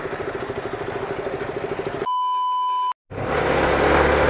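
Motorcycle engine idling with an even, rapid pulse. About two seconds in, all other sound drops out under a steady, clean, high beep lasting just under a second, typical of a censor bleep. After a brief dead silence, louder engine noise returns.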